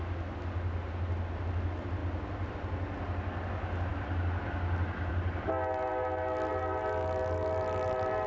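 Approaching diesel locomotive, a steady low rumble; about five and a half seconds in its air horn starts a long, steady multi-tone blast that holds on.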